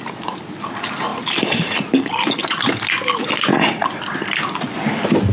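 Close-miked eating sounds from a seafood boil: irregular wet mouth smacks, chewing and small clicks, with no steady rhythm.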